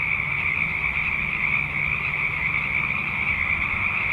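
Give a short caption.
A dense chorus of many frogs calling at once: a steady, unbroken wall of high-pitched calls that never pauses.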